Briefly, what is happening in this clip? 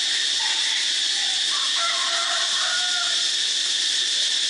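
Steady, unbroken high-pitched drone of a chorus of insects.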